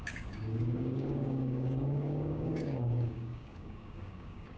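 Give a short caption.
Street traffic: a motor vehicle drives past.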